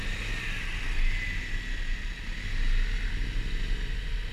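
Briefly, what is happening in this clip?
Yamaha MT-07 parallel-twin engine running as the motorcycle rides slowly through traffic, under heavy wind rumble on the action camera's microphone.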